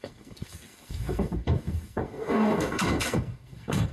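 A boat's cockpit floor hatch being lifted open: a series of knocks and a scraping slide, then a sharp thump near the end.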